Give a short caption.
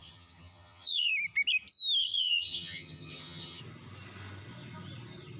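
Male Oriental magpie-robin (kacer) singing.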